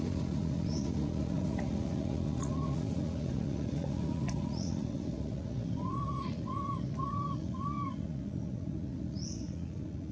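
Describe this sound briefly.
Birds chirping and calling: scattered short whistled notes and quick upward chirps.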